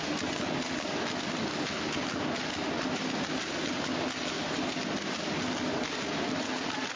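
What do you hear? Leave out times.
Matachines dancers' hand rattles and fringed costumes shaking with their stepping: a dense, continuous rattle of many rapid clicks from the whole troupe at once.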